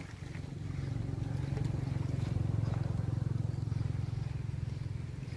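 A small engine running with a low, fast chugging drone that grows louder over the first couple of seconds and then eases off a little.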